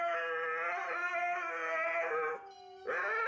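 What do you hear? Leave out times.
A large white Malamute-type dog howling and 'talking' in a run of long, wavering calls whose pitch slides up and down, broken by short pauses between phrases.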